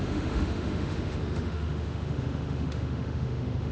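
Steady low engine hum aboard a houseboat, with a few faint light clicks over it.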